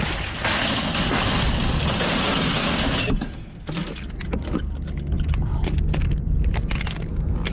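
Wire shopping cart rattling as it rolls over asphalt, ending in a sharp clank about three seconds in as it is pushed into a row of parked carts. Then light metallic clicks and jingles as the coin-lock chain is fitted into the cart's handle lock.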